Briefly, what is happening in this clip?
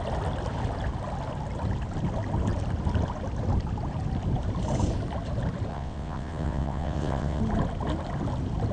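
Water rushing along the hull of a Laser 28 sailboat under sail, with wind on the microphone: a steady, low, churning noise.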